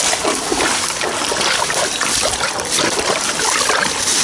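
Feet wading through shallow pond water, an irregular run of splashes.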